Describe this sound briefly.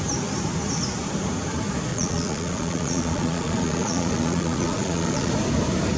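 Forest ambience.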